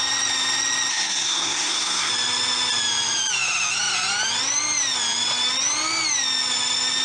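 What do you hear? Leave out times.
Electric drill boring holes into an old rusted rear axle beam bushing, its motor whine rising and falling in pitch as the trigger and load change.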